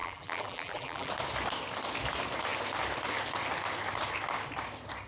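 Audience applauding, with one close clapper striking sharply about three times a second over the crowd's clapping. The applause dies away a little after five seconds in.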